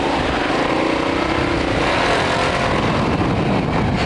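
Kasinski Comet GTR 650's V-twin engine pulling away and accelerating through traffic, with wind rushing on the helmet-mounted microphone.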